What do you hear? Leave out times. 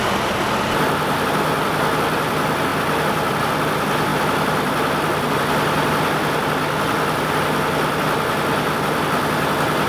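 Heavy diesel engine idling with a steady hum and even noise.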